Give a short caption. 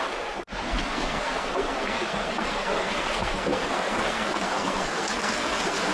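River water flowing steadily over stones, an even rushing stream with small scattered splashes.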